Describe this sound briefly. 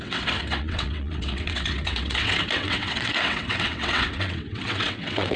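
A crinkly plastic snack pouch being opened and rummaged through, its wrappers and small plastic contents crackling and rustling in an irregular run.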